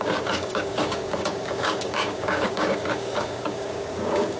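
Metal spoon stirring a thick mayonnaise-based sauce in a small bowl: a quick, uneven run of taps and scrapes against the bowl that stops near the end.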